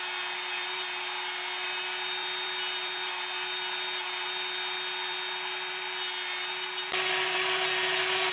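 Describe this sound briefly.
Proxxon rotary tool spinning a thin abrasive cutoff wheel as it grinds a slot through a hardened steel die: a steady motor whine over the hiss of the wheel cutting steel.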